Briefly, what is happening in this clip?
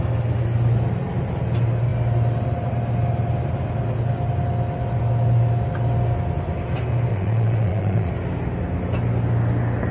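A fishing boat's engine running steadily.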